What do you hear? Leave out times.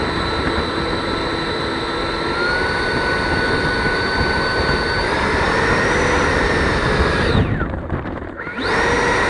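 Electric ducted fan of an E-flite F-16 80 mm EDF model jet whining, heard close up from the airframe, its pitch stepping up and down with the throttle.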